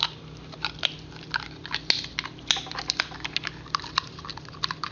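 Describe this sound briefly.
Pembroke Welsh Corgi chewing and biting a beef pizzle (bully) stick: irregular crunching bites and gnawing clicks.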